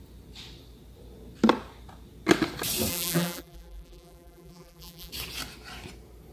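Chef's knife cutting a lemon in half on a plastic cutting board, with a soft crackly scraping as the blade goes through. Before it come two sharp knocks and about a second of rough rustling noise.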